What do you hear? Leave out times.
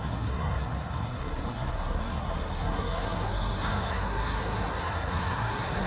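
Semi-truck diesel engine and road noise heard from inside the cab while driving.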